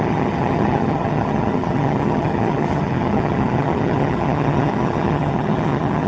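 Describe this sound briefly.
A river-cruise water bus's engine running at a steady cruising speed, heard from inside the passenger cabin as an even drone with several steady tones.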